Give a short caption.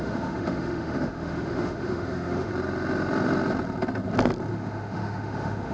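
Motorcycle engine running along a gravel road, heard from an onboard camera, its note shifting now and then as the speed changes.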